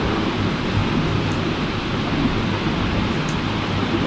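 Steady low hiss with a faint low hum: microphone room tone, with no distinct sound event.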